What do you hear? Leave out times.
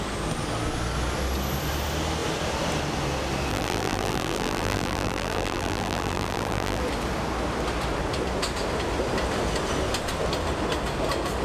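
NYC Subway R160 train approaching and pulling into the station, its wheels rumbling and clacking over the rails.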